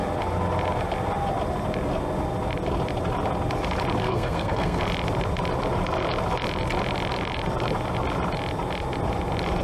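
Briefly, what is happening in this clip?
Vehicle driving over a rough, rutted dirt road: a steady rumble of tyres and running gear, with frequent knocks and rattles as it jolts over the ruts.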